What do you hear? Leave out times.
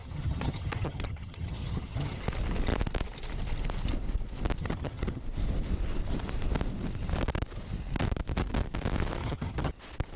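Mountain bike rattling and knocking over a rough moorland track, with irregular clatters from the frame and chain and a constant low rumble of wind buffeting the action camera's microphone.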